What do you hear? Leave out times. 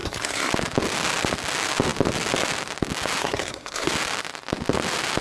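Fireworks going off.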